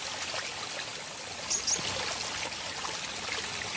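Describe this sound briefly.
A shallow stream rushing and splashing over rocks, a steady hiss of flowing water. High chirping runs above it.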